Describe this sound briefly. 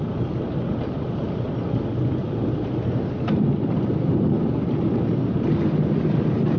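Wind rumbling on the microphone.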